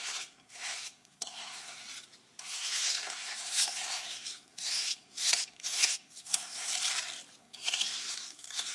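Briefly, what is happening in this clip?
Wooden spoon stirring biscuit crumbs and melted butter in a glass bowl.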